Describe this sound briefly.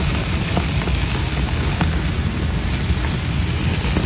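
Meat and peppers sizzling on a barbecue grill.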